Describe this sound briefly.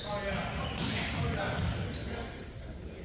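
Indoor volleyball play in a large gym.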